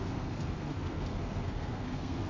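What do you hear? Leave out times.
Steady low rumble inside a car's cabin, with the engine running, and a few faint ticks of rain on the car.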